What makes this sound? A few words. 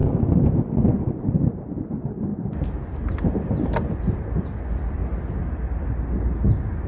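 thunder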